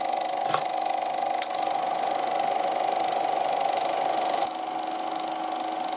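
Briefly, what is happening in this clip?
Elmo Super 8 film projector running: a steady mechanical whir of the motor, fan and film transport.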